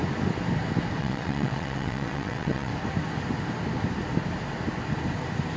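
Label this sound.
car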